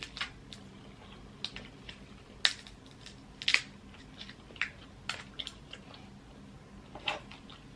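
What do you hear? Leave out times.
Close-miked cracking and clicking of a king crab leg's shell being broken open and the meat pulled out, mixed with eating sounds. Scattered sharp cracks.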